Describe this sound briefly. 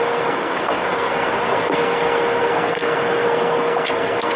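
Steady rush of water churning below a dam's open generating gates, with a faint steady hum.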